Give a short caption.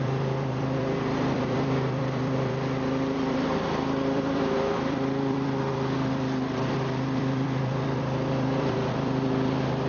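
2005 Husqvarna lawn tractor's 24 hp Briggs & Stratton V-twin engine running at a steady speed under mowing load, an even, unchanging drone.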